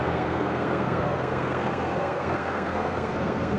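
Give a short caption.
Diesel engine of a farm tractor running steadily at low revs, without revving up.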